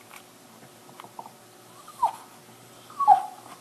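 Small dog whimpering, two short whines with the second louder near the end: it is unhappy at being kept sitting in its bath.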